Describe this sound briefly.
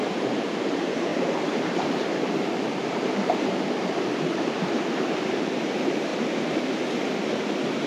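Shallow mountain stream running over rocks: a steady rush of water.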